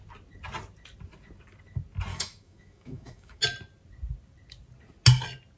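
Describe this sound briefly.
Close-up eating sounds: a metal spoon clinks sharply against a glass bowl of soup several times, with quiet chewing and mouth sounds in between.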